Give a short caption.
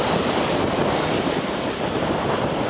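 Boeing 737-800's CFM56-7B turbofan engines running at taxi power as the jet rolls past: a steady jet whine over a broad rush, with wind buffeting the microphone.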